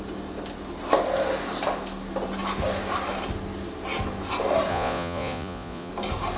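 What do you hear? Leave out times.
Metal spoon stirring chicken pieces and masala in an aluminium pressure cooker, scraping around the pot.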